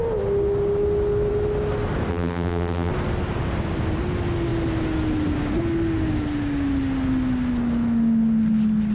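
BMW S1000RR inline-four engine at speed on track. It climbs in revs, snaps down at an upshift about half a second in, then runs down steadily as the bike slows, with two small upward jumps on the way down, under a heavy rush of wind noise.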